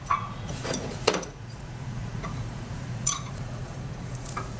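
About five light metallic clinks and taps as a loose steel scissor blade and a screw clamp are handled and set against a wooden workbench, the loudest a little over a second in. A steady low hum runs underneath.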